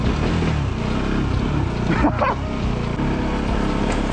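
Motorcycle engine running steadily at low revs. A brief voice cuts in a little over two seconds in.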